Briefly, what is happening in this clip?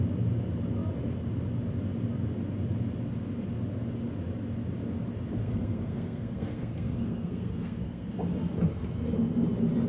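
Electric suburban train heard from inside the carriage: a steady low rumble of running gear, with the wheels clattering over the rails.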